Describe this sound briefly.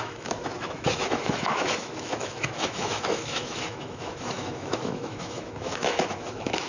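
Dense PVC-like foam insert being twisted and torn out by hand.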